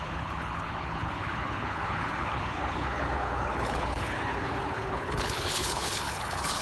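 Mountain bike tyres rolling over a packed-dirt trail with steady wind rumble on the microphone, and gravelly crackles and clicks as the bike passes close about five and a half seconds in.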